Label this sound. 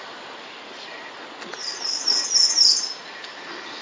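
leaf warbler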